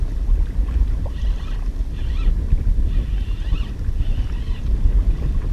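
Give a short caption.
Steady low rumble of wind buffeting the microphone, with water washing around a kayak on open sea.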